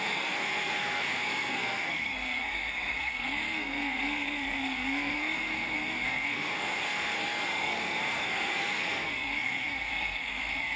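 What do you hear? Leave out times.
Sprintcar's V8 engine heard from on board at racing speed.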